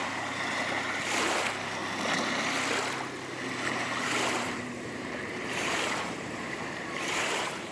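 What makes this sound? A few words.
waves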